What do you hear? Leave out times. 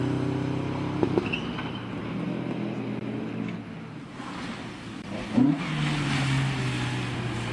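Rally cars at full speed on a gravel forest stage, one after another, their engines revving up and dropping with each gear change and lift off the throttle.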